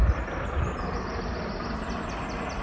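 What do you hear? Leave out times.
Steady outdoor rumble beside a railway line.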